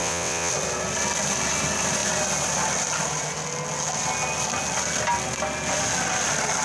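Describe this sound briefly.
Mini excavator's hydraulic mulcher head shredding brush: a steady high whine from the spinning rotor over the diesel engine running.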